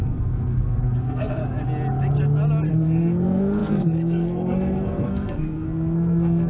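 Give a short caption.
Motortech-tuned McLaren 540C's twin-turbo V8 heard from inside the cabin at track speed. The engine note climbs under acceleration and falls off on lift and braking, again and again through the corners, with quick drops in pitch at gear changes.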